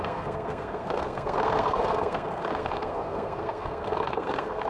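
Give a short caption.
E-bike rolling over a dry dirt and sand trail: tyres crunching and the bike's frame and parts rattling, with a steady motor whine underneath.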